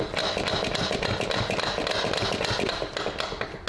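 Quick, irregular metal tapping and clinking, several knocks a second, from working the driveshaft's inner CV joint loose from the gearbox.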